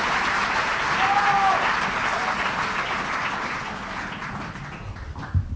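Audience applauding, with a few shouts in the crowd, fading away over the last few seconds. A soft low thump near the end.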